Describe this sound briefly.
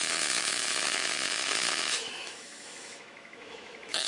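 MIG welding arc on steel flat bar, running in two bursts as tack welds are laid.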